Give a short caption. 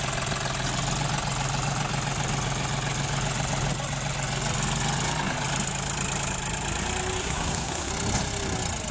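John Deere 5050D tractor's three-cylinder diesel engine running hard under heavy load as the four-wheel-drive tractor strains in deep mud to shift a bogged, loaded trolley.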